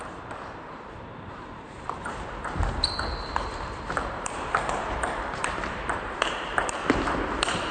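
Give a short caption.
A table tennis rally.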